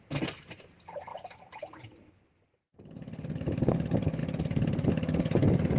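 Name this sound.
boat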